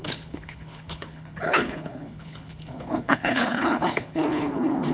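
F1 mini goldendoodle puppies vocalizing as they play-wrestle: a short yip about one and a half seconds in, then drawn-out low growls over the last couple of seconds.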